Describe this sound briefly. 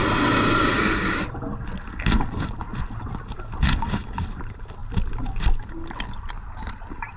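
Scuba diver breathing through a regulator underwater: a hissing inhale alternating with a bubbling rush of exhaled air, about four breaths in slow, even rhythm.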